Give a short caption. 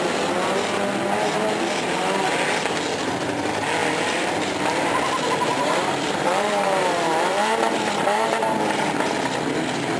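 Several demolition-derby car engines revving hard and dropping back over and over, the pitch rising and falling, over a steady wash of engine noise.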